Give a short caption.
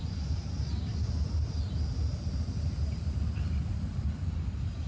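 Low steady rumble of a distant BNSF intermodal freight train rolling past, its container cars going by.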